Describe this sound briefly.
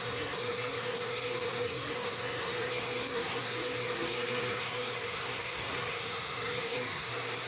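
Vacuum cleaner running steadily through its hose attachment, a constant rush of air with a steady hum and a thin high whine.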